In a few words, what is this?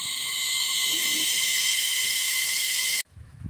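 steam locomotive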